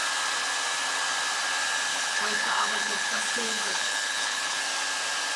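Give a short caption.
Handheld hair dryers blowing steadily to dry fresh paint on plaster frames faster.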